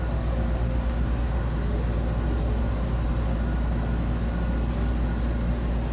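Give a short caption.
Steady low background rumble with no distinct events, even in level throughout.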